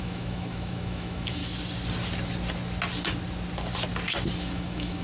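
Cardboard game cards being handled on a wooden table: a brief papery swish about one and a half seconds in as a card slides, then several light taps and clicks as cards are turned over and set down.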